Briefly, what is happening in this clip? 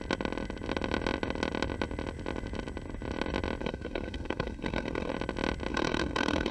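Passenger train running, heard from inside the carriage: a steady rolling noise full of constant rattling and clatter.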